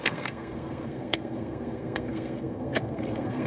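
About five sharp clicks, spaced irregularly, of a snail shell being knocked and broken against rock, over steady water lapping at the jetty rocks.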